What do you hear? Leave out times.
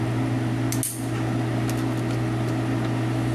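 Steady low room hum.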